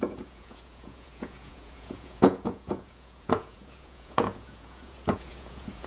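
Irregular light taps and knocks, spaced about half a second to a second apart, as slices of food are pressed and turned in flour in a glass baking dish.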